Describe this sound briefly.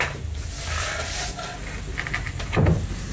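Handling noise from a plywood speaker box and a pneumatic nail gun.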